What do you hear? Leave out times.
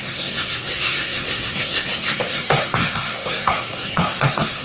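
Brown coloured pencil shading on paper in quick back-and-forth strokes, a steady faint scratchy rubbing.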